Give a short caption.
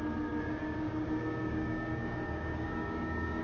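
KATO MR-350R rough-terrain crane's diesel engine and drivetrain running under way, heard from inside the cab: a steady drone with a whine that climbs slowly in pitch as the crane gathers speed.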